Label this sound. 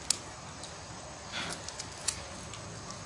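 snail shells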